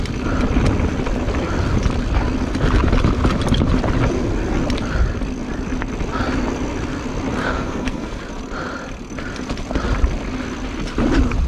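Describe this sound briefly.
Mountain bike being ridden along a dirt trail.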